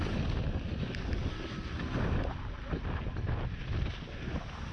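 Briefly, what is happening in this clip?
Wind buffeting an action camera's microphone as a skier runs down a groomed slope, with the hiss and scrape of skis on snow through the turns.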